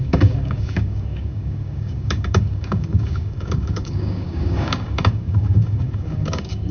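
Irregular light clicks and taps of small plastic and metal laptop parts being handled on an HP EliteBook 840 G3's palmrest, about a dozen in all, over a faint steady low hum.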